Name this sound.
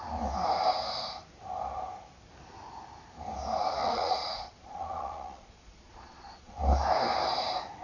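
snoring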